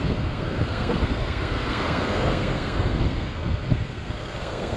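Rough surf breaking and washing over rocks, with wind buffeting the microphone; the hiss of the wash swells about one and a half to two and a half seconds in.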